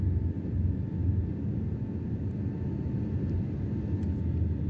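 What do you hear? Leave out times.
Airliner engines and rushing air heard inside the cabin during the climb after takeoff: a steady, low, even noise with a faint steady whine above it.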